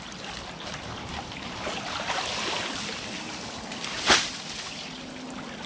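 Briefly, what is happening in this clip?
Water trickling along a concrete irrigation ditch during ditch clearing.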